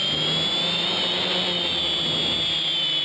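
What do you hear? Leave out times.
Quadcopter's electric motors and propellers recorded from on board, a steady buzzing drone with a high whine above it, its pitch wavering up and down as the throttle changes.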